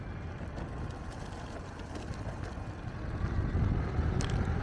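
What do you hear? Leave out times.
Electric mountainboard riding on a concrete path: the pneumatic tyres rumble over the pavement under a high electric-motor whine, with wind on the microphone.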